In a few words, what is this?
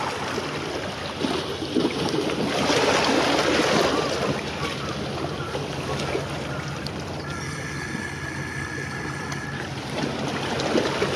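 waves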